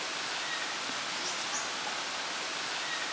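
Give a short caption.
Steady outdoor background hiss, like a breeze through leaves, with a few faint short chirps.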